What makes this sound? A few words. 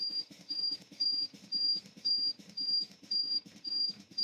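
warning buzzer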